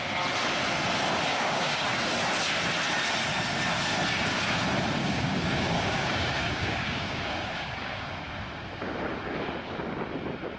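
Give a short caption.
Boeing 737-800 airliner's two CFM56-7B turbofan engines at takeoff thrust during the takeoff roll.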